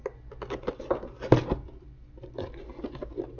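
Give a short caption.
Hands handling a hat and a length of electroluminescent wire in vinyl piping: scattered light clicks and rustles.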